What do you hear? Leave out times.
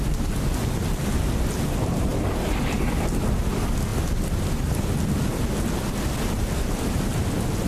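Heavy rain pouring steadily.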